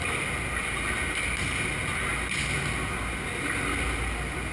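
Steady low rumble of a large indoor hall, with two sharp slaps of hands hitting a volleyball, about a second apart, a little before the middle.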